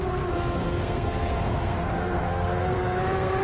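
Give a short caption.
BMW S1000RR superbike's inline-four engine heard onboard at racing speed, revs falling under braking and climbing again out of the corners.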